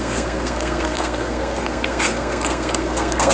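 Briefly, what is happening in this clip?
Sugar gliders chewing pomegranate flowers and scrabbling in the petals.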